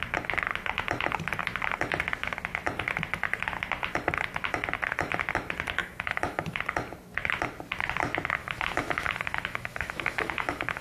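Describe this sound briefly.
Continuous typing on an EVO80 custom mechanical keyboard: a steady stream of keystroke clacks.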